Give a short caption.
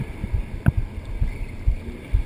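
Small waves lapping and slapping irregularly at the rocky water's edge over a steady hiss of sea and breeze, with a few sharp clicks.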